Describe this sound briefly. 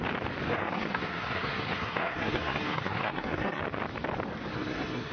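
Loud wind noise buffeting a phone's microphone as it is carried downhill at skiing speed, a steady rushing hiss with uneven gusts.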